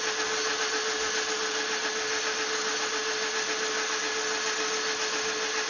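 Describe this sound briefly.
Metal lathe switched on.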